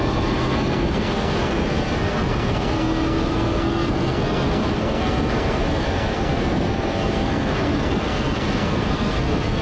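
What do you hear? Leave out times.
Yamaha MT-10 motorcycle's inline-four engine running under way, with heavy wind rush over the microphone.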